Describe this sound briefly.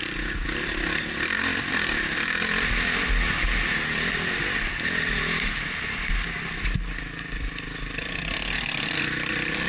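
Honda CRF450R four-stroke single-cylinder dirt bike engine under riding load, revving up and easing off again and again as the throttle opens and closes, heard from a helmet camera with wind rumbling on the microphone and a few sharp knocks.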